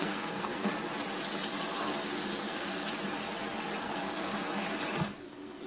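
Water running steadily from a tap, then shut off suddenly about five seconds in.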